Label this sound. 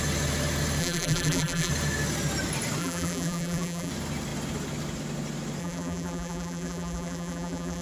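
diesel generator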